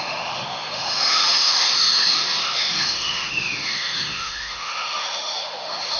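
Makita marble saw (handheld diamond-blade cutter) running under load as it cuts into a concrete floor, loudest early on, with its whine dipping in pitch in the middle and recovering. The saw is powered through a homemade 12 V battery inverter.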